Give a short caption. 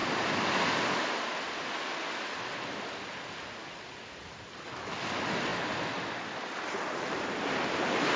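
Ocean surf: waves breaking and washing up the shore.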